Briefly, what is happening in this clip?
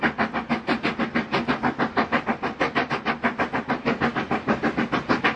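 Steam locomotive working.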